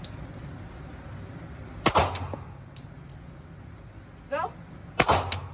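Two pistol shots about three seconds apart, each a sharp crack with reverberation from the indoor range.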